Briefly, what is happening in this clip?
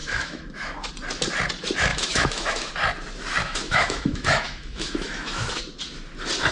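French bulldog breathing hard and noisily through its short nose as it tugs at a rubber ring toy.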